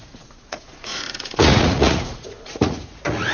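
A door slams shut with a heavy thud about halfway through, followed by a second, smaller knock. Near the end a vacuum cleaner switches on, its motor whine rising as it spins up to speed.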